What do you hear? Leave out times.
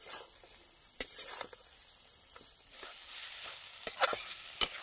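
Food sizzling in a pan while a spoon stirs and scrapes it, with irregular sharp scrapes and clicks.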